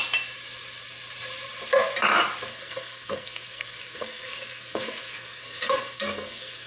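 Sliced onions frying in olive oil in a stainless steel pot with a low sizzle, while a slotted spatula stirs them, knocking and scraping against the pot many times. The loudest clatter comes about one and a half seconds in.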